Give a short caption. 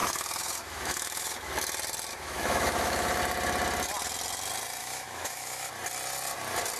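LuAZ-969 off-roader's air-cooled V4 engine idling steadily just after being started.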